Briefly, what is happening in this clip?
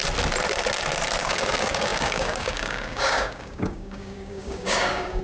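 Beads from a broken necklace scattering and bouncing across a wooden floor.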